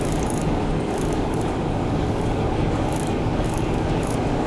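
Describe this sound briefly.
Van engine and road noise heard from inside the cab while driving on a snowy highway.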